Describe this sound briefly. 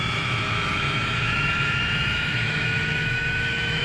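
Tour helicopter in flight.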